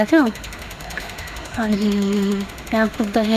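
A woman's voice carrying a tune without words in short held notes, one longer note about halfway through.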